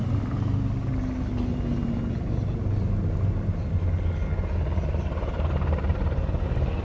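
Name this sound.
helicopter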